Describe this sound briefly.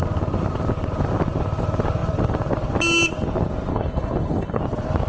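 Royal Enfield Hunter 350's single-cylinder engine running steadily through its stock exhaust while under way.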